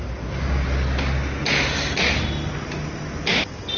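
Three sharp metallic knocks, the last near the end, over a low steady hum that fades about halfway through.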